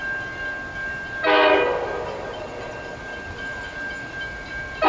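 Horn of Aurizon diesel locomotive ACD6053 at the head of an approaching freight train, sounding two short blasts: one about one and a half seconds in, and a shorter one near the end.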